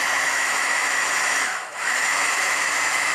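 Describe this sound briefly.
Hairdryer on its cold setting, blowing steadily: a rushing whoosh with a fixed whine.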